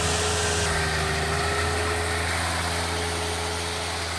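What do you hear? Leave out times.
Ride-on power trowel's engine running steadily under load as its twin rotors trowel wet concrete: a continuous engine drone with a low hum and a steady tone riding over it.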